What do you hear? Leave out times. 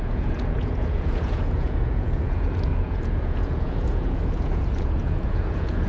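Wind rumbling on the microphone over water lapping around a kayak, with a few paddle strokes splashing.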